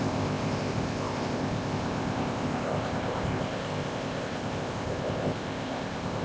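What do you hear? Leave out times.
Steady rushing of a waterfall pouring into a fjord, over the low, steady hum of a boat's engine.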